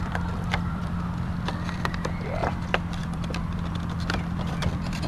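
Scattered light clicks and knocks of plastic camera packaging being handled and pulled out of its box, over a steady low hum.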